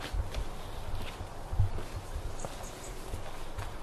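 Footsteps walking over brick paving and dry leaf litter: irregular thuds with light scuffs.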